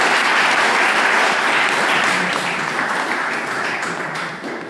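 Audience applauding at the end of a talk: many hands clapping together, dying away over the last couple of seconds.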